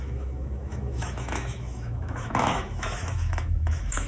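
Soft paper rustling as a page of a picture book is turned, with one brief louder rustle about two and a half seconds in, over a faint low room hum.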